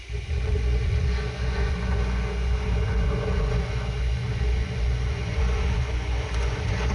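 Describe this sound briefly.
Handheld rotary tool motor running steadily at high speed, its bit worked along the model ship's hull to prepare it for painting.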